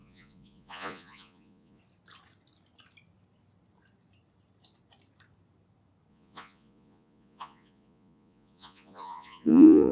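Scattered water drips and light splashes as a wet kitten is washed in a sink. Near the end the kitten gives one loud meow that rises and then falls in pitch.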